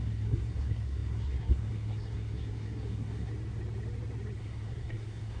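Diesel-electric locomotives of a heavily loaded iron ore train working hard up a steep grade: a steady low engine rumble. Faint bird chirps are heard in the middle.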